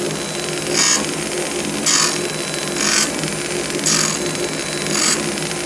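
Surface grinder running, its motor and spindle giving a steady hum. A short grinding hiss comes about once a second as the wheel meets the work on each pass of the table.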